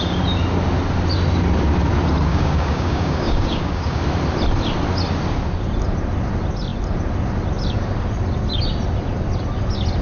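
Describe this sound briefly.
Birds chirping in short, repeated calls over a faint, steady outdoor background rumble.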